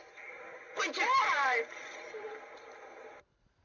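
Soundtrack of an amateur video clip playing back: a steady hum with a faint whine, and a single loud exclaiming voice about a second in. All sound cuts off abruptly shortly before the end.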